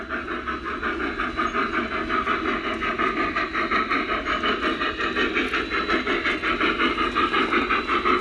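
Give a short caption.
A large-scale (1:20.3) narrow-gauge model steam locomotive chuffing in a quick, even rhythm, with a steady hiss of steam.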